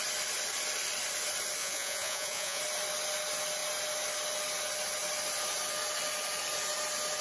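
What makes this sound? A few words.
angle grinder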